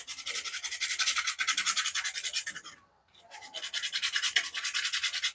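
Bicycle disc brake pad rubbed back and forth on sandpaper in quick, even strokes: a rapid rasping scrape that pauses briefly about two and a half seconds in, then resumes. The pad's face had worn glazed and smooth, and is being roughened so the brake grips again.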